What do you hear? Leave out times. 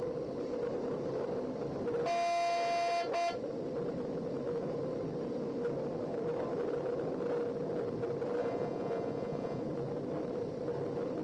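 DB Class 628 diesel multiple unit running along the line, heard from the driver's cab: steady engine and wheel-on-rail noise.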